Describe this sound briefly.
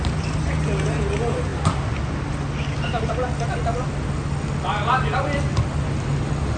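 Futsal players calling out now and then over a steady low rumble.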